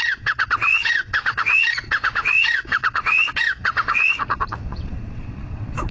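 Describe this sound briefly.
Grey francolin (teetar) calling.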